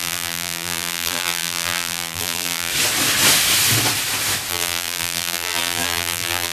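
Plastic bubble wrap rustling and crinkling as it is pulled off a gold metal table frame, in uneven surges.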